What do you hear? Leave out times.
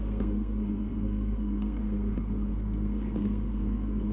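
Steady low hum and running noise of an unmodernized 1965 EN57 electric multiple unit, heard from inside the carriage as it moves slowly, with scattered faint clicks.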